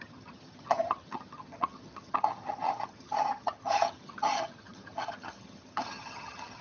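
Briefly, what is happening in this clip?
A thin metal rod being pushed and twisted through the centre hole of a plastic jar-lid disc, giving irregular clicks, taps and scrapes of metal on plastic along with hand-handling noise.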